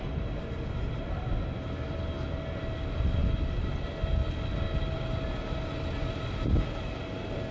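Street ambience: a steady low rumble of traffic with a faint steady hum, and a single thump about six and a half seconds in.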